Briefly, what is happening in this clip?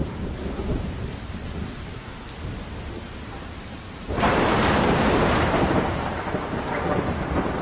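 Thunderstorm: steady rain with rolling thunder.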